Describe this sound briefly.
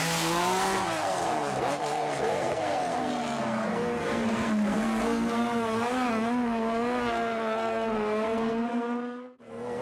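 Porsche 911 rally cars' flat-six engines revving hard, pitch climbing and dropping through gear changes as the cars accelerate out of hairpins and pass one after another.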